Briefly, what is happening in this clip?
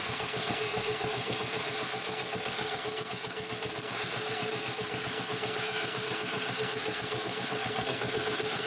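Power-driven wooden drum paddy thresher running steadily with a constant hum and a fast, even beat, while bundles of rice stalks pressed against the spinning drum add a hiss of stripped grain and straw that swells at times.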